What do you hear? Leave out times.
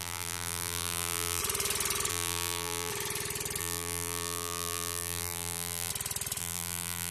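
Small electric motor in a homemade model tractor driving a miniature chaff cutter by belt.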